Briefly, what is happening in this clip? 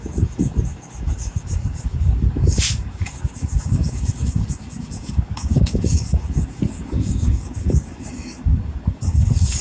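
Oil pastel scraping back and forth across paper in quick, irregular colouring strokes.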